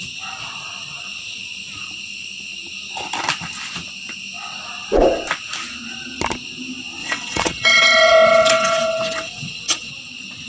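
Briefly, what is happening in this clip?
Knife cutting through an elephant foot yam flower on a cutting board: scattered sharp knocks of the blade striking the board.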